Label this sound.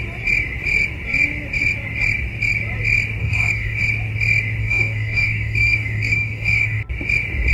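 cricket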